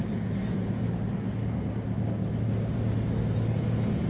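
Small birds chirping in short, quick high notes, a few near the start and again about three and a half seconds in, over a steady low hum.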